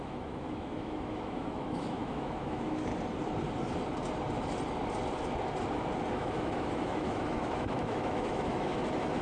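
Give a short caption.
A West Coast Railways Class 47 diesel locomotive running past with its train.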